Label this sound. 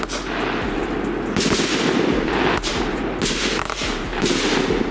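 firework battery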